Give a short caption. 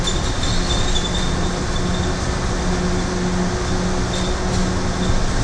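Cabin of a Scania battery-electric bus under way: steady road and running noise with a low, steady hum.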